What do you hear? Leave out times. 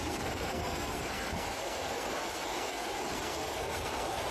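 Sea surf washing in over a sandy beach in shallow waves, with wind buffeting the phone's microphone as a steady rumble.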